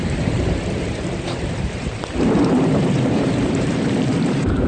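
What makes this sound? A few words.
thunderstorm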